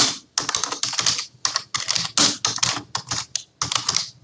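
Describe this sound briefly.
Typing on a computer keyboard. A few short runs of keystrokes come first.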